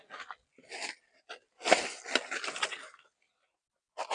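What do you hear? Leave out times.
Dry banana leaves and leaf sheaths crackling, rustling and tearing as they are pulled and cut away at the base of the plant, in irregular bursts.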